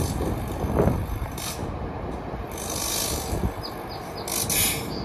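Kawasaki M8 electric commuter train standing at a platform, its onboard equipment giving a steady rumble, with several short hisses and faint rows of quick chirps over it.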